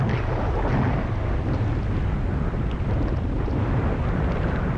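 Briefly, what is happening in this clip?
Wind buffeting the microphone, a loud steady rumble.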